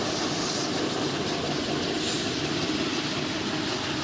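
Steady, even background noise with a faint low hum and no distinct events.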